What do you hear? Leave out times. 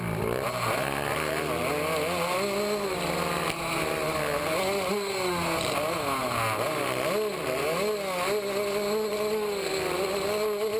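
Yamaha YZ125 two-stroke single-cylinder dirt bike engine riding hard, its revs climbing and dropping again and again as it shifts and works the throttle.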